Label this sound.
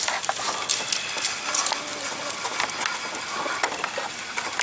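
poultry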